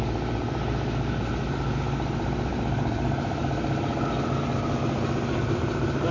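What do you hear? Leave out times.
A steady low machine hum, like an engine or transformer running.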